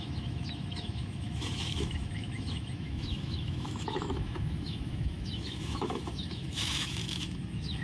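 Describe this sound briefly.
Outdoor ambience.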